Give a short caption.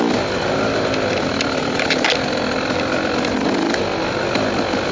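2009 KTM 300XC's two-stroke single-cylinder engine revving up and down as the bike rides tight dirt single track, heard from a camera mounted on the bike. A few sharp knocks and rattles cut through.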